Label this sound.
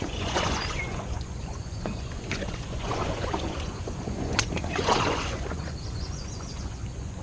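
kayak paddling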